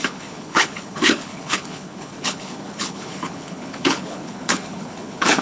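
Snow crunching: a run of short, sharp crunches at an uneven pace of about two a second.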